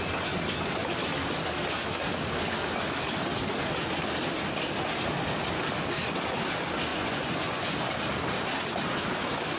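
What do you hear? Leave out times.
Freight train wagons rolling past, with the steady clatter of wheels over the rails.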